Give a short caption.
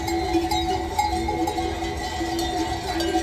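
Many livestock bells clanking and jangling together on a passing flock of sheep and goats, a dense, continuous ringing.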